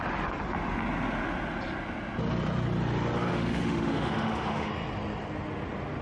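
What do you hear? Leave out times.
Road traffic.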